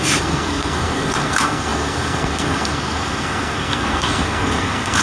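Steady background noise with a few short sharp clicks and knocks, the loudest about one and a half seconds in.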